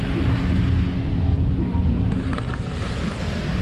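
Outdoor background rumble with wind buffeting the microphone and a steady low hum underneath, with a brief tick about two and a half seconds in.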